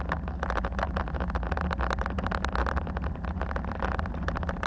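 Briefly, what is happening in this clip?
Wind rushing over the microphone of a bicycle-mounted action camera, with steady road rumble and frequent small knocks from bumps in the surface.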